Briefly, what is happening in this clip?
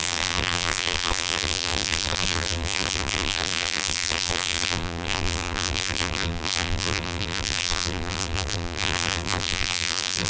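Crinkly plastic wrapper of a melon pan crackling as it is handled close to the microphone. The crackling comes in two spells.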